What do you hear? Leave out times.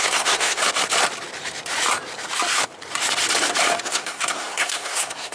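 Thin titanium panels of a Firebox folding camp stove clicking, scraping and clinking as the hinged stove is opened into a box and folded flat by hand.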